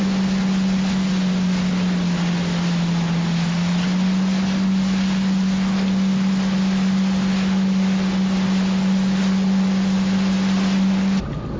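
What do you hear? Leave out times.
Jet ski engine running at speed with wind and water spray rushing past.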